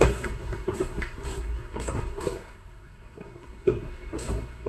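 Scattered light clicks and knocks, irregular, from hands and tools working on the jet ski's parts, with a quieter stretch in the middle.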